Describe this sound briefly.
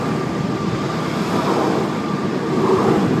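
Longboard wheels rolling over a concrete parking-garage floor: a steady rolling rumble that swells a little now and then, with a faint high steady whine running through it.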